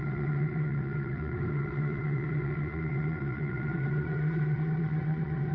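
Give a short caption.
Race car engine running hard and steady, heard from inside the roll-caged cockpit.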